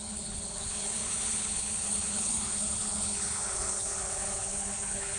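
JJRC X17 quadcopter's brushless motors and propellers buzzing steadily while it flies a slow automatic orbit, with a small shift in pitch about two seconds in.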